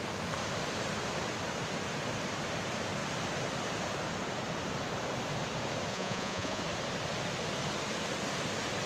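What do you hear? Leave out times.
Rough sea surf breaking on the shore, a steady rushing noise.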